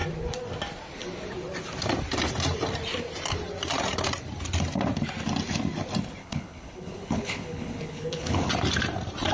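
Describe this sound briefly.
Irregular knocks and clatters of dry firewood sticks and hollow concrete blocks being set down and shifted on a concrete floor, to build a base for a cooking fire.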